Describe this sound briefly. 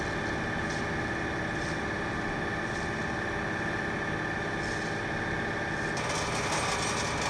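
Flatbed tow truck's engine running steadily at idle, with a constant hum.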